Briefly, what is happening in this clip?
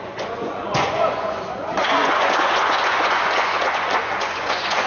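Two thumps of a football being struck.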